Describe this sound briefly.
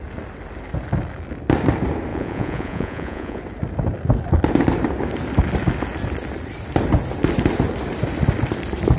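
Fireworks going off in a dense run of bangs and crackling from aerial shells and firecrackers.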